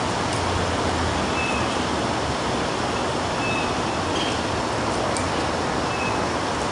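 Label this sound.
ambient noise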